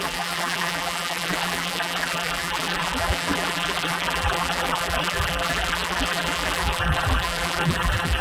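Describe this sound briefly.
Steady rushing of running water, like a brook, with occasional low rumbles underneath.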